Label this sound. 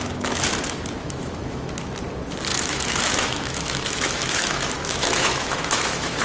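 envelope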